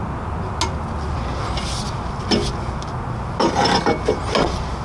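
Metal fuel filler pipe knocking and clinking against the car as it is worked up into the wheel well: a few sharp, separate metallic taps, bunched together about three and a half seconds in.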